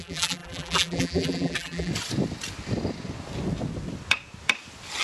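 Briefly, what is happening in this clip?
Brick trowels scraping mortar and tapping bricks down as bricks are laid in mortar: an uneven run of short scrapes and sharp taps.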